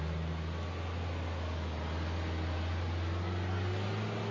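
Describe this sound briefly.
Modified Toyota Hilux rock crawler's engine running at low revs under load as it climbs a rock ledge, its note rising and falling a few times as the throttle is worked.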